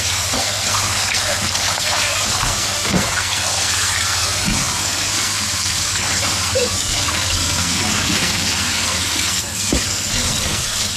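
Kitchen tap running into a stainless steel bowl of small fish while hands swish and rub the fish in the water to rinse them, with a few light knocks against the bowl.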